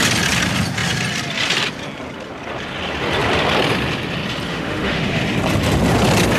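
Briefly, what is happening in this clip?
Four-man bobsled sliding down the ice track.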